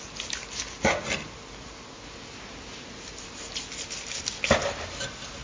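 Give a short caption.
Chef's knife slicing boiled pork belly on a wooden cutting board.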